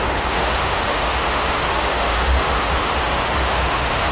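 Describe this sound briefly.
Artificial waterfall, a sheet of water falling from a wall-top ledge into a pool, with a fountain jet splashing beside it: a steady, unbroken rush of falling and splashing water.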